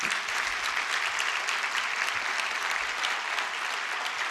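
An audience applauding, many hands clapping in a dense, steady patter.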